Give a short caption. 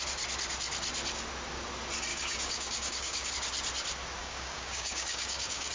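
Wooden hand-drill spindle spun back and forth between the palms in a fireboard socket, wood rubbing on wood.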